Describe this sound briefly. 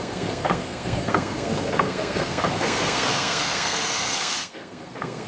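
Steam hissing from a standing class 50 steam locomotive.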